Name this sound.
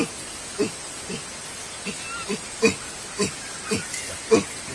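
chimpanzee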